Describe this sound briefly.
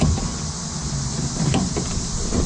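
Scattered small clicks and knocks from hands squeezing and tugging at a plastic quick-connect fuel line fitting on a car's fuel pump assembly, which has not yet let go, over a steady high hiss.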